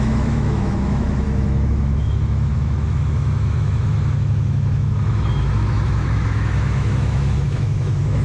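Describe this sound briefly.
Yamaha R3 parallel-twin motorcycle engine running at low road speed.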